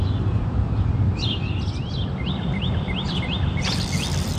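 Songbirds chirping, with a quick run of short rising notes in the middle, over a steady low outdoor rumble. A brief hiss comes about four seconds in.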